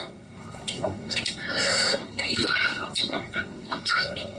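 Several people eating a meal with their hands: wet chewing and mouth smacks with scattered clicks against plates and bowls, over a faint steady hum.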